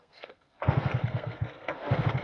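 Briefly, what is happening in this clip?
Motorcycle-style engine sound with a fast, even throb.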